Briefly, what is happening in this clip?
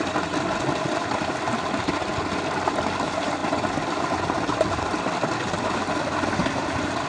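Pumped water gushing out of a pipe into a concrete cattle trough, splashing steadily onto the water surface as the trough fills.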